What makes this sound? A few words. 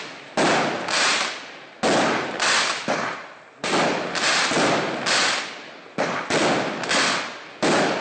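firework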